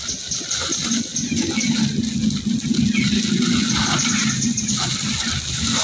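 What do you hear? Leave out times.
Outdoor ambience.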